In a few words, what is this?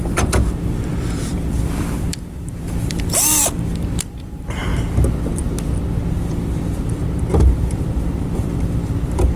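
electric screwdriver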